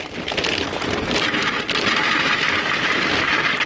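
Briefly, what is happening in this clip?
Dry cereal poured from a plastic bag into a plastic bowl: a dense, loud rattling patter in two pours.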